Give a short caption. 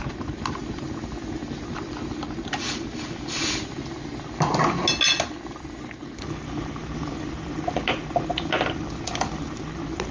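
Light clinks and taps of a measuring spoon against the pot while chicken bouillon powder is spooned onto raw chicken.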